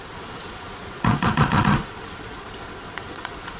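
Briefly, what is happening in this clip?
Brass plaque handled in a small plastic tub of ferric chloride etchant.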